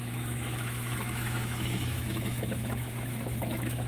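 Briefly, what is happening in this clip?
Top-load washing machine draining: the drain pump hums steadily while waste water pours out.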